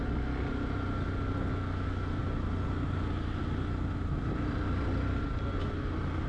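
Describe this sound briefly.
Yamaha motorcycle engine running steadily under way, with a constant low engine note over broad road and air noise.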